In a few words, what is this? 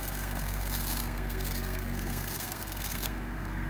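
plastic bag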